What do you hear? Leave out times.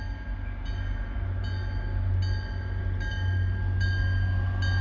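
Diesel locomotive approaching, its deep engine rumble growing steadily louder.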